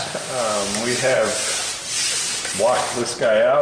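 A palm rubbing across the sanded body-filler surface of a car trunk lid, a dry hiss most evident in the first half, as the panel is felt by hand for waves after block sanding. An indistinct voice is heard over it.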